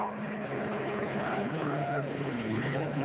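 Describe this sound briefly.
Rally car engine approaching.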